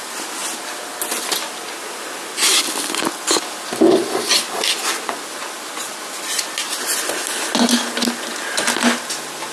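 Handling noise: paper rustling and scattered clicks and knocks as the instruction leaflet is moved aside and the massager and its cable are handled. The sharpest clicks come near the end, followed by a faint steady low hum.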